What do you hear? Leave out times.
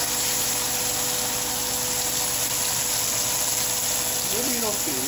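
Smelts sizzling steadily in hot oil in a cast iron skillet, over a steady low hum.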